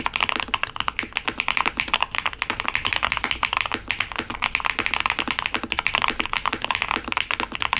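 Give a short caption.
Fast, continuous typing on a custom mechanical keyboard with lubed, broken-in Hyperglide Cherry MX Black linear switches on an aluminium plate and solder PCB, fully foamed; a dense clack of keystrokes with a poppy edge.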